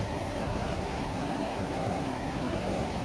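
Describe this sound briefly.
Steady rushing of water pouring over low tiered limestone cascades into a pool, an even roar that holds at one level.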